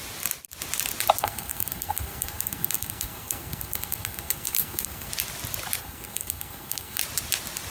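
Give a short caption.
Campfire of dry sticks and twigs crackling, with irregular sharp pops and snaps.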